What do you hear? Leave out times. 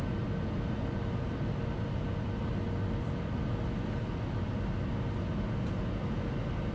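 Steady cabin noise of an Airbus A320 in flight, heard from a window seat over the wing: a deep, even rumble of engines and rushing air, with a few faint steady engine tones above it.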